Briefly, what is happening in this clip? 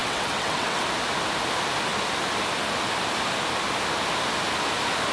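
Steady industrial rushing noise of an aluminium smelting shop, even and unbroken with no distinct knocks.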